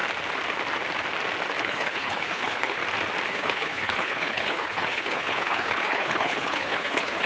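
Steady rain falling on pavement and grass, an even hiss with faint scattered drips.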